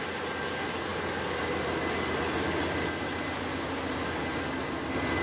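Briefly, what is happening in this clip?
Three GE diesel-electric freight locomotives (a C40-8W, a C40-9 and a C44-9W) passing close by, their 16-cylinder engines running and steel wheels rolling on the rails.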